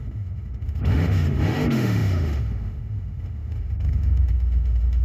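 Car engine revving twice, its pitch rising and falling about a second in and again just before two seconds, then running steadily.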